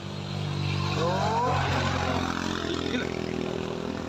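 Automatic scooter engine revving hard under load on a steep climb, straining. It swells and rises in pitch about a second in, then eases off.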